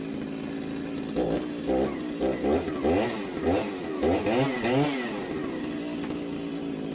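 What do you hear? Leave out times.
Stihl MS 290 two-stroke chainsaw, converted to an MS 390, being pull-started.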